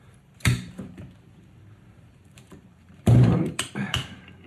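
Metal clanks and knocks of vice grips being turned on a brake caliper piston held under a G-clamp: one knock about half a second in, then a loud thump with a couple of sharp clicks after it about three seconds in.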